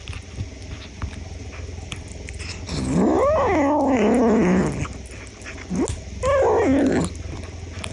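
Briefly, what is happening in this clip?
Black kitten growling over a piece of raw meat on the bone as it eats: a low steady rumble, broken by three louder drawn-out growls that rise and fall in pitch.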